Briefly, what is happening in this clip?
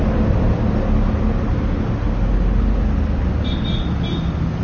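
Steady low background rumble and hum of machinery or traffic.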